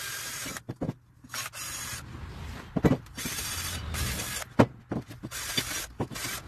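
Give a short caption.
Cordless drill spinning a wire wheel brush against rusty steel clamshell motor mount plates, scouring off rust. The whir stops and restarts several times, with sharp clicks and knocks as the wheel and the plate bang about.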